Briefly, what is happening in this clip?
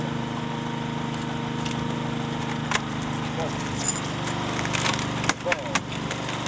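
Hydraulic rock splitter wedged into a core-drilled hole, its power unit running steadily while the rock gives sharp cracks and snaps.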